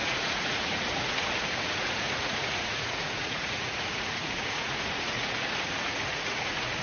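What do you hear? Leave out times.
Heavy thunderstorm rain pouring steadily onto grass and pavement.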